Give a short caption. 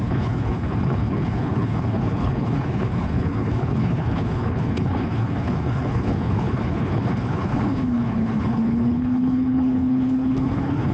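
Steady cabin noise of an Airbus A220-100 in flight: a constant low rumble of its geared turbofan engines and the airflow past the fuselage.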